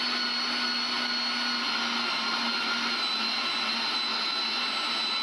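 Kenwood PRO 1400 electric meat grinder's motor running at speed: a steady high whine over a low hum.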